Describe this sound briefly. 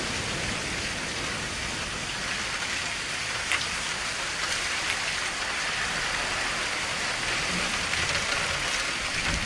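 Steady, hissing rain with thunder: several low rumbles swell and fade over the rain.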